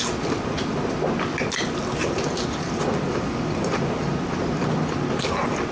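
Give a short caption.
A person chewing crispy breaded fried fish fillet: irregular crunches and mouth clicks, a few of them louder.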